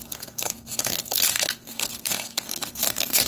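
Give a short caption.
Foil wrapper of a Panini Mosaic NBA trading card pack being torn open and crinkled in gloved hands.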